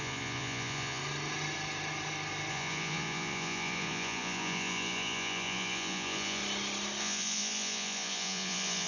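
International Harvester 466 diesel engine of a hot-farm pulling tractor running hard under load at the start of a pull, its pitch climbing steadily for about seven seconds, then levelling off and easing slightly.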